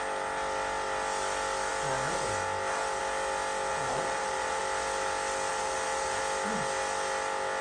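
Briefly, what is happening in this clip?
Induction cooker unit fitted into a gas-stove body, running with a steady electrical buzz of several tones.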